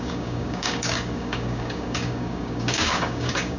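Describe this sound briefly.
Handling noise: a few light clicks and knocks.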